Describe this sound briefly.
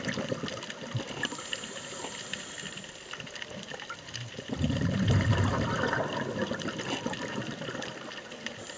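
Scuba diver breathing through a regulator underwater.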